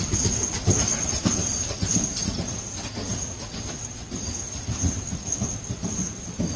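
A young mustang's hooves thudding on the soft dirt footing of an indoor arena at a canter. The hoofbeats are loudest near the start, as the horse passes close, then grow fainter as it goes around the far side.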